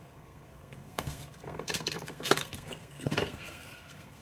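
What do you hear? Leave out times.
Small clicks and scratches of a blade cutting thin card on a cutting mat.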